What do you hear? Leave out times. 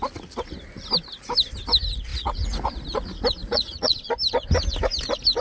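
Chicks peeping in a fast, continuous run of short high chirps, with a hen clucking and a few sharp knocks and taps.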